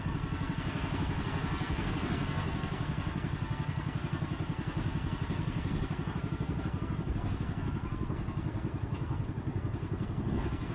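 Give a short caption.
Inboard engine of a motorized outrigger boat running steadily at constant speed, a fast even chugging.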